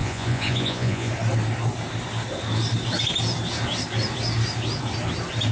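White canary calling: a short high chirp about a second in, then near the middle a louder call, a held high whistle with a quick run of repeated up-and-down notes, and another short chirp near the end. A steady low hum lies underneath.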